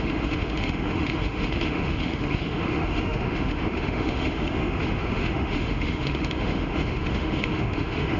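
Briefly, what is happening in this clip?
Steady wind rush and tyre and road noise on a bicycle's handlebar-mounted camera while riding along a paved road.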